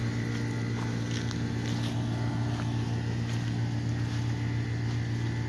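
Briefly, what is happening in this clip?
A steady low machine hum with a few faint ticks.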